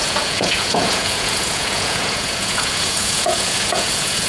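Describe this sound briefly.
Paneer cubes frying in hot oil in a nonstick frying pan: a quiet, steady sizzle, with scattered sharp clicks as a wooden spatula turns the cubes.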